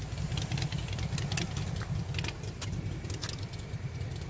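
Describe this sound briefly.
Steady low rumble of road traffic and car engines.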